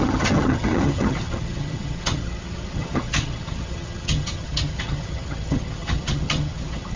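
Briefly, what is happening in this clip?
A row of four fans (a Lasko high-velocity floor fan and Lasko, Pelonis and vintage Holmes box fans) running on low speed, a steady rush of air with a faint motor hum. Over it come scattered sharp clicks and knocks as the speed knobs are turned.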